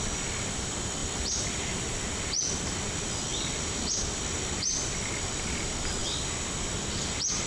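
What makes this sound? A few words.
bird and insects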